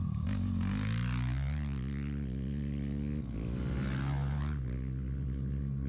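Engine running loud and revving, its pitch rising and falling, with a brief break about three seconds in.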